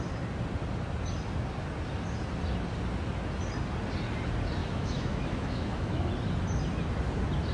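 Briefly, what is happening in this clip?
Outdoor street ambience: a steady low background rumble with many small birds chirping in short high calls throughout.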